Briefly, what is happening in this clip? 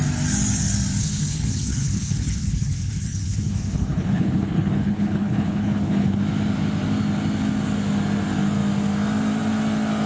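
ATV engine held at high, fairly steady revs under load.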